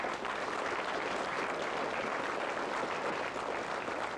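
Audience applause that breaks out suddenly, a dense, steady clapping of many hands.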